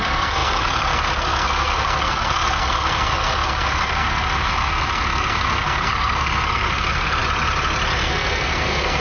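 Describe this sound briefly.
International DT466 inline-six diesel engine idling steadily.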